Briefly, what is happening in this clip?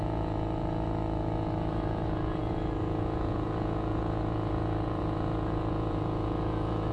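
Motorcycle engine and exhaust running at a steady pitch while riding.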